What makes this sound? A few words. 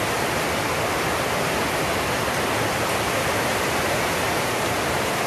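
rain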